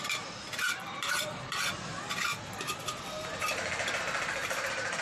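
A metal spoon clinking against a bowl as food is stirred and scooped, with several sharp separate clinks, then a fast, continuous scraping rattle over the last two seconds.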